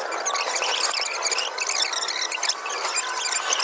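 A girl's ranting speech, fast-forwarded and pitched up into a high, garbled chipmunk-like chatter with no bass.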